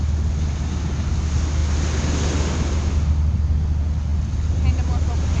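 Wind on an outdoor microphone: a steady low rumble with an even hiss above it, no distinct events.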